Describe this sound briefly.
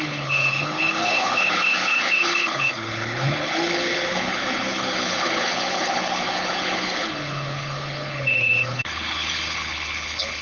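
Komatsu WA350 wheel loader's diesel engine revving up and down through its sand-loading cycles.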